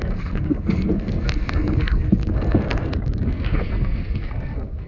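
Wind buffeting the microphone on a kayak at sea, a heavy rumbling rush, with many irregular sharp clicks and knocks scattered through it.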